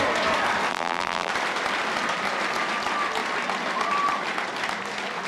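Crowd applauding, a dense steady clapping that starts to die away near the end.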